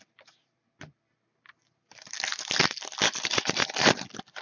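Hands handling and shuffling a stack of hockey trading cards: a couple of light clicks, then about two and a half seconds of dense, crinkly rustling and clicking.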